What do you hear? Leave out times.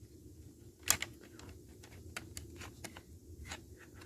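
Scattered plastic clicks and taps from handling an exit sign's plastic housing and parts.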